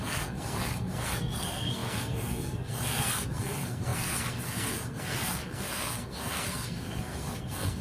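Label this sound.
blackboard eraser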